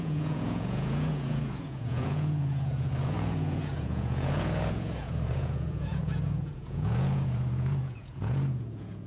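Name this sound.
buggy engine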